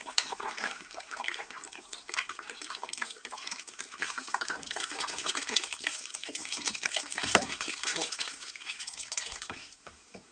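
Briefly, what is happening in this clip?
Cleaning vinegar glugging out of an upturned plastic bottle into a crate already full of liquid, filling a soaking bath for rusty drill press parts.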